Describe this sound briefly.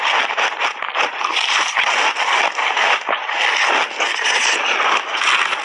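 Close-miked crunching and chewing of ice coated in passionfruit pulp: dense, rapid crackles and crunches with no let-up.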